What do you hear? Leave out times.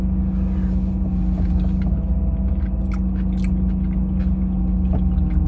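A person chewing a mouthful of rice and meat, with faint scattered mouth clicks, over the steady low hum of a car idling.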